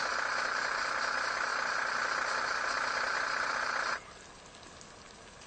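An engine running steadily, cutting off abruptly a little over three and a half seconds in and leaving only faint background noise.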